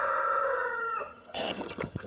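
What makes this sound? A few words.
rooster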